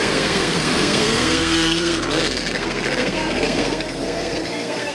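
Several dirt-bike engines revving hard and accelerating away from a standing start on the ice, their pitch climbing as the pack pulls away.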